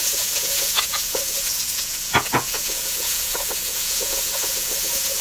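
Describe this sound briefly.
Diced onion and minced garlic sizzling in melted butter in a wok, stirred with a wooden spatula that scrapes and clicks against the pan.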